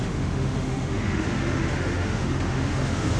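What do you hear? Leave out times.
Kobelco SK200 excavator's diesel engine running steadily as the machine tracks down a trailer ramp.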